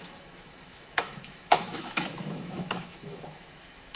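A metal spoon stirring thick horse gram porridge in a stainless steel pot, clinking sharply against the pot several times, about four clinks between one and three seconds in, with a soft stirring sound of the porridge between them.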